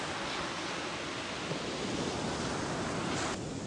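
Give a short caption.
Ocean surf washing onto a sandy beach.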